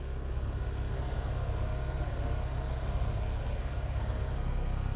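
Luxaire heat pump outdoor unit running steadily: a low, even hum of the compressor and condenser fan.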